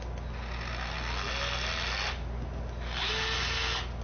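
DeWalt DCF682 8V Max gyroscopic cordless screwdriver motor running in two short bursts: a longer whir rising in pitch as it speeds up, then a shorter, louder one about three seconds in. The owner says it has zero power and is not working correctly.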